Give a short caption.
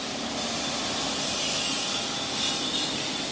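Steady mechanical hum with a constant drone running without a break, and a few faint clicks over it.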